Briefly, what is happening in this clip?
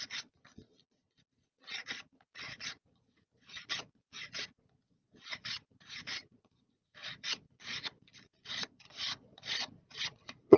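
Balsa wood being hand-sanded with a sanding block of medium-grit (P180) abrasive paper.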